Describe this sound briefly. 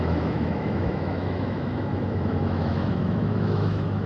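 Steady road traffic on a flyover.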